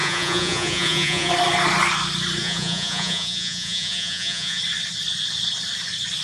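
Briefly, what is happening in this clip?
Outdoor daytime ambience: a steady high-pitched drone of calling insects.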